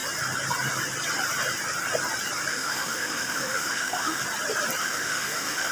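Steady rush of a shallow, rocky river, with faint chewing and mouth noises from someone eating.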